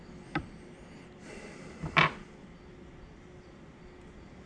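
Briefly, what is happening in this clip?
Small metal parts of a motorcycle gas cap lock clicking and tapping as they are handled and set down on a wooden workbench: four sharp ticks.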